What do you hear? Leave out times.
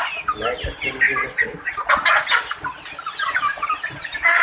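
A flock of chickens clucking and calling over one another, many short overlapping calls.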